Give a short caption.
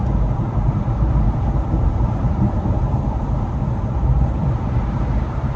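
Steady in-cabin road and engine noise of a car cruising at highway speed.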